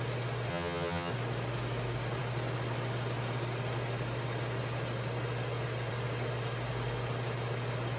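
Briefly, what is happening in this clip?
Logan 922 lathe running, its spindle turning an end mill for milling, a steady machine hum.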